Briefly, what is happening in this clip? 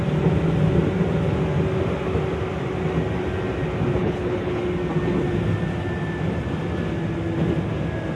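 Running sound inside an Izukyu 2100 series electric train, a low-tone car with Toyo Denki TDK806-series traction motors that sound like the JNR MT54B/D. A steady motor and gear whine rides over the wheel and rail rumble.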